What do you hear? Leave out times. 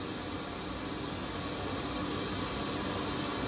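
Pink noise test signal played loud through a Germany Zero120 loudspeaker (DS12W65 bass driver, DS44T25 tweeter) for a real-time analyser frequency-response measurement: a steady, even rushing hiss across the whole range.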